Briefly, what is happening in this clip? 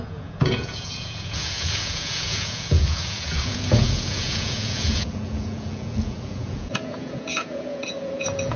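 Minced garlic sizzling in hot oil in a nonstick wok while a spatula stirs and knocks against the pan.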